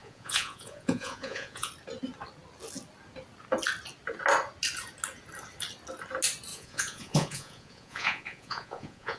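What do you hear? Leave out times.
Close-miked eating of chicken biryani by hand: wet chewing and lip smacks, with fingers mixing rice on the plate, making a steady run of short clicks and smacks, a few of them louder.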